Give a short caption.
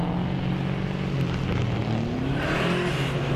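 Nissan 240SX (S14) drift car engines revving hard through slides on a wet track.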